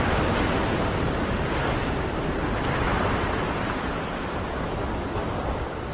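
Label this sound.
rushing noise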